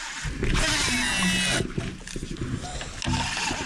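Baitcasting reel whirring as line pays out on a cast, its whine falling in pitch as the spool slows, then a single sharp click near the end as the reel is engaged.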